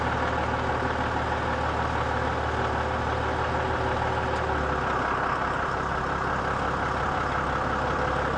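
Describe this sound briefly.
Deutz-Fahr Power Liner Climber hillside combine harvester running steadily as it harvests, engine and threshing machinery together.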